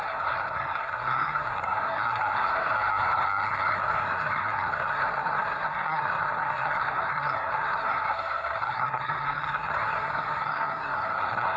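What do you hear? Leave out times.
Off-road side-by-side's engine running under way over sand, its revs rising and falling again and again with the throttle.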